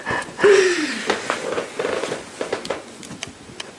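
A person's soft, breathy vocal sounds: a short falling tone about half a second in, then brief murmurs and light rustling that fade toward the end.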